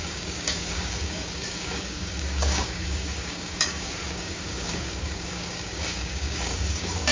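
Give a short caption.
Ackee and red herring sizzling in a metal pot on the stove while being slowly stirred, with a few sharp clinks of the stirring utensil against the pot.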